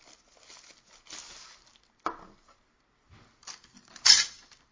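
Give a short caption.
Thin plastic bag around a stack of rigid plastic card holders (top loaders) being handled, crinkling and rustling in irregular bursts. There are scattered sharp clicks and knocks.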